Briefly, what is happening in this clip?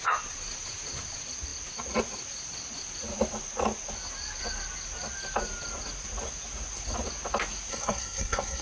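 Wooden sofa legs being twisted by hand into the fabric-covered base of a sofa: scattered short clicks, taps and creaks. Under them runs a steady high drone of insects.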